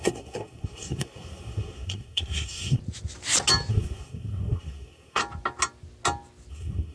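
Scattered clicks and knocks of a duplex receptacle and its metal cover plate being pushed and fitted into a metal outdoor electrical box, with the sharpest click about halfway through and a quick run of clicks a little later, over a low handling rumble.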